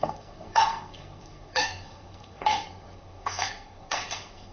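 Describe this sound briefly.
Steel knocking against a stainless-steel mixer-grinder jar as chilled mango pieces are scraped in: a series of sharp metal clinks, several ringing briefly, with soft squelches of fruit between them.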